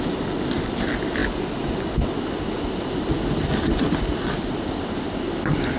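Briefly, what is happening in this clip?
Kitchen knife cutting raw chicken thigh on a wooden cutting board.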